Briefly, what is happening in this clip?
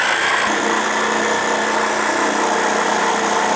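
Corded reciprocating-blade power saw running steadily as it cuts through a wooden bench top, its motor whine holding level.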